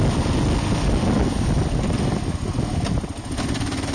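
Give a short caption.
Kawasaki KLR650 single-cylinder four-stroke engine running as the motorcycle is ridden.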